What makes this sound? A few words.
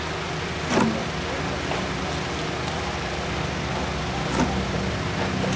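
mechanical hum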